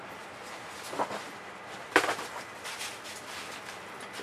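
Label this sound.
leaves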